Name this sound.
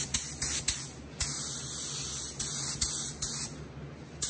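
spray gun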